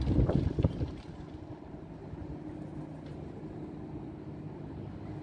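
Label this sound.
engine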